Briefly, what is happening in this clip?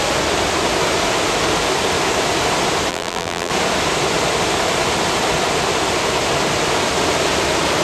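Turbulent water rushing steadily as an even hiss, with no distinct splashes or knocks.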